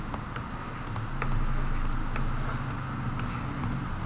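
Steady low hum of background noise on the recording, with scattered light clicks from the computer as circles are drawn on screen.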